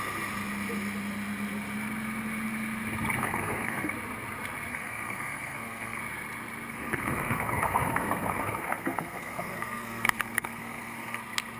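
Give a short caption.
Scuba regulator exhaust bubbles heard underwater.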